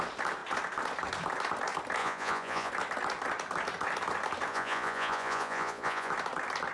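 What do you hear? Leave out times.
A small audience applauding steadily, many hands clapping together.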